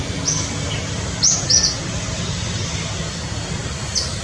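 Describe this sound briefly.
A bird giving short, sharp, high chirps, about ten of them at uneven intervals, over a steady low background rumble.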